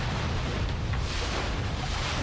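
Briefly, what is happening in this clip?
Bow wave of a Westsail 32 sailboat rushing and splashing as the heeled hull drives through chop under sail.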